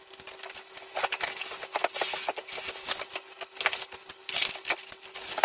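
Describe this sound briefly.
Cardboard figure box and plastic packaging being handled and unwrapped: two long spells of rustling and crinkling with small clicks, with a lull between them, over a steady faint hum.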